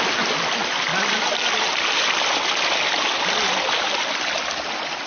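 Steady rush of water pouring through a narrow channel and splashing down onto a mesh fishing net.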